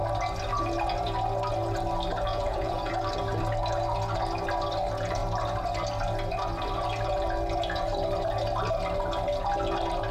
Al Quoz - Dubai - United Arab Emirates - Fountain in the Court Yard (contact Microphone)
Small fountain in the middle of the complex known as the "Court Yard". Recorded using a Zoom H4 and Cold Gold contact microphone. "Tracing The Chora" was a sound walk around the industrial zone of mid-Dubai.